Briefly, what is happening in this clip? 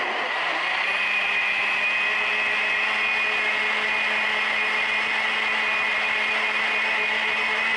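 Electric blender running continuously as it purées watermelon chunks into juice.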